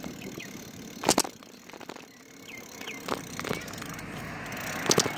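Bicycle being ridden: a few sharp knocks and rattles, the loudest about a second in and again near the end, over a rushing noise of tyres and wind that builds toward the end, with a few faint short high squeaks.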